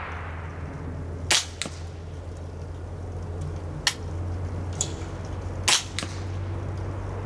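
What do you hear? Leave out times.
.22 LR rifle shots.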